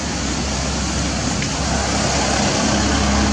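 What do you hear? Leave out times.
Steady outdoor background noise with a low engine hum that grows louder.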